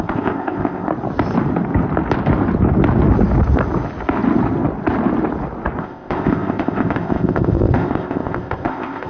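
Aerial fireworks bursting in rapid succession: many sharp cracks and bangs, several a second, over a continuous low rumble of booms.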